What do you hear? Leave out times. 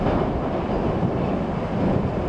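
Moscow metro 81-775/776/777 (Moskva-2020) train running between stations, heard from inside the car: steady running noise of wheels on rail, strongest at low pitch.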